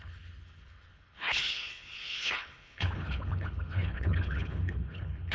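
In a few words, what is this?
pouring liquid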